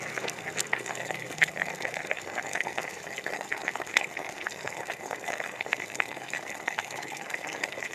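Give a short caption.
Thick crab gravy simmering in a pan, bubbling and popping with a steady fine crackle.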